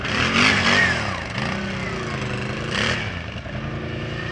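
Quad bike (ATV) engines running, revved up and down about four times, with a louder rasping surge about a second in and a shorter one near three seconds.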